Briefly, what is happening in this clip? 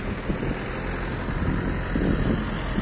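Iveco E-Way battery-electric city bus pulling away and driving off, with a faint motor whine and tyre noise over a steady street-traffic rumble.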